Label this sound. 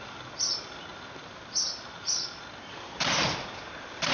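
door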